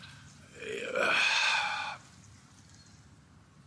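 A rooster crowing once: a single call of about a second and a half, starting about a second in and rising in pitch at its start.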